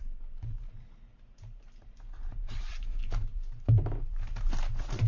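A box cutter slitting and tearing the plastic shrink-wrap on a box of trading cards: scratchy cutting and tearing that starts about halfway through, with a sharp click a little before the end.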